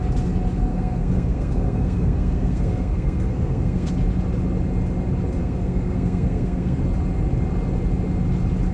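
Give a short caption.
Scania DC9 five-cylinder diesel engine running steadily, heard from the rear of the bus's passenger cabin: a constant low rumble with a faint steady whine over it.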